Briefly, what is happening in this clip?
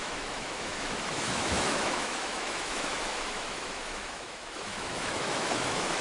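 Ocean waves washing over rocks.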